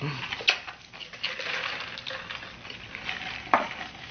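Small clicks and rustles of takeout containers and paper-cup drinks being handled at a table, with a few sharp taps among them.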